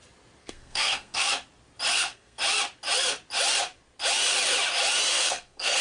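Cordless drill boring a mounting hole into the mini mill's metal Z-axis column, triggered in short spurts: six brief bursts, then a longer run and one more short burst. The sound cuts off suddenly near the end.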